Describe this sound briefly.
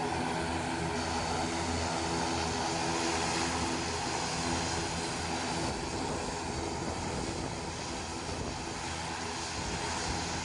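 ATR 72 twin turboprop taxiing.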